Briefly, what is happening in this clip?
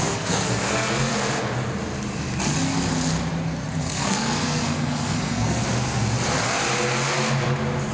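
Monster truck's large engine revving hard in repeated surges, its pitch rising and falling as the truck spins donuts on a dirt floor.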